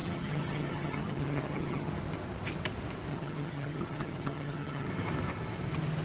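Steady low background rumble, with a few light ticks of a pen writing on paper.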